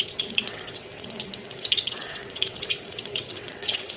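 Pakoras (gram-flour fritters) deep-frying in hot oil in a karahi: a steady sizzle full of small crackles and pops.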